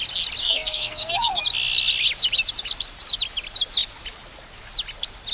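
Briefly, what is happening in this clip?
Small songbirds chirping and twittering, many overlapping calls and trilled phrases with only short gaps.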